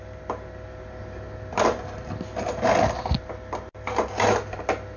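Aluminium cake tin knocking and scraping against a large metal pan as it is lifted out with a cloth: a few short metallic clatters and scrapes, about two seconds in and again near four seconds.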